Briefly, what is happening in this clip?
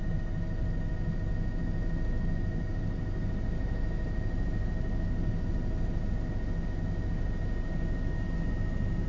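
News helicopter's rotor and engine running steadily, heard from on board: a continuous low rumble with several steady high-pitched whine tones over it.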